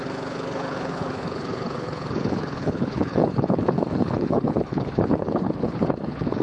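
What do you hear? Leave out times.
Motorcycle engine running at low speed as the bike rolls slowly.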